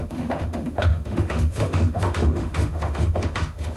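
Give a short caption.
Manual screwdriver turning a screw through a metal face-mount cabinet hinge into the wooden cabinet frame: a faint run of irregular small clicks and light scraping.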